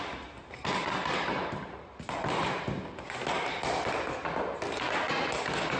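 Hockey sticks cracking and tapping against pucks or balls on a concrete floor, with shots hitting the net: a run of sharp hits about one a second, each ringing on in a large, echoey garage.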